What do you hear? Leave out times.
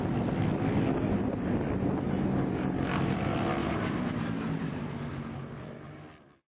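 Racing motorcycle engines running, their pitch gliding up and down, under heavy wind buffeting on the microphone.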